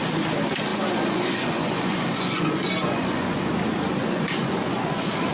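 A pancake frying on a flat-top griddle with a steady sizzle. Metal spatulas scrape and tap on the griddle, with a sharp click about three-quarters of a second in and another about four and a half seconds in.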